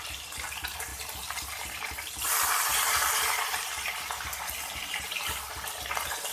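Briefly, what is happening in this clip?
Rohu fish steaks frying in hot mustard oil in a wok: a steady sizzle with fine crackling.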